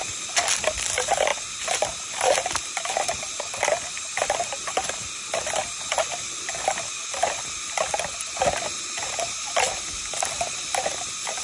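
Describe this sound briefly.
Insects keeping up a steady, high-pitched chorus.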